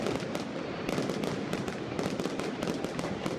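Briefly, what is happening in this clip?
Fireworks display: a rapid, unbroken barrage of bangs and crackling bursts.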